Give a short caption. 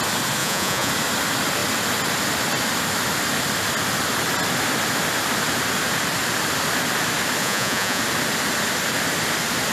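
Muddy rainwater runoff rushing down a washed-out dirt road and pouring over its broken edge like a waterfall: a steady, unbroken rush of water.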